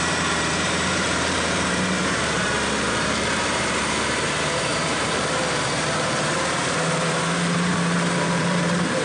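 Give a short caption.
Kubota M6040 tractor's four-cylinder diesel engine running steadily while working a rotary tiller through wet paddy mud; the engine speed shifts a few times.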